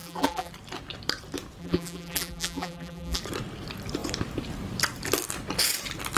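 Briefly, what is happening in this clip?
Close-miked eating: stewed chicken pulled apart by sauce-covered fingers and bitten, with wet chewing and lip smacks. The sound is a steady run of irregular wet clicks and smacks.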